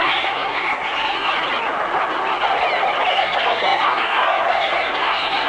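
Massed chorus of short-tailed shearwaters (mutton birds) calling at a nesting colony, a dense caterwauling of many wailing calls overlapping without a break: the birds' after-dark return to their burrows.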